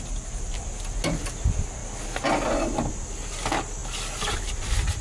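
A few clicks and knocks from inside a 1972 Chevrolet pickup cab as the glove box is reached for and opened, one sharp click about a second in, over a steady high insect drone.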